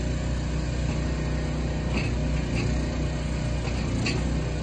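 A small engine runs steadily at an even speed, with a few brief high creaks about two and four seconds in.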